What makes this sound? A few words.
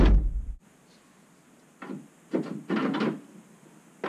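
car hatch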